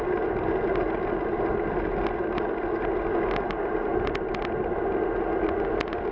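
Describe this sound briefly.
Road bike rolling along an asphalt path, heard through a handlebar-mounted camera: a steady rush of tyre and riding noise, broken by frequent sharp clicks and knocks as the bike jolts over bumps in the pavement.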